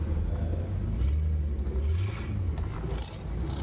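Car engine running low and steady under throttle, heard from inside the cabin, with a few short sharp noises near the end.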